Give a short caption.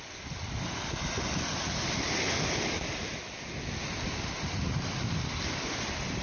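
Waves washing on a lakeshore under wind that buffets a phone's microphone, a rumbling rush that swells and eases unevenly.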